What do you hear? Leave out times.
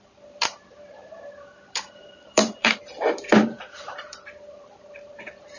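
Sharp clicks and knocks at irregular intervals, about eight in all.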